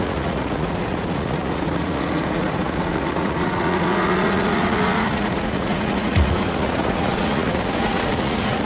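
Sport motorcycle engine under way, heard through heavy wind rush on a bike-mounted camera. Its pitch climbs steadily as it accelerates from about two and a half seconds in to five and a half, then levels off. There is a brief thump about two-thirds of the way through.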